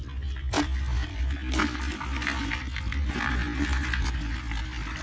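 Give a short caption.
Live crabs being handled and put into a plastic bucket with other crabs.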